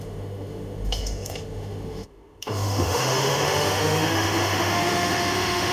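Countertop blender mixing thin batter: it starts a little under halfway in with a rising whine, runs steadily, and cuts off suddenly at the end. Before it there is a faint steady hum with a few light clicks.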